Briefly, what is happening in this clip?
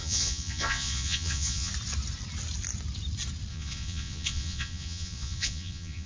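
Green plastic netting rustling and ticking as it is lifted and hung on its support poles, over a steady low rumble.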